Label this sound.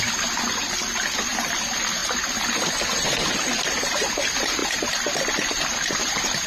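pestle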